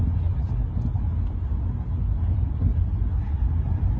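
Steady low rumble of a car driving at speed, heard from inside its cabin.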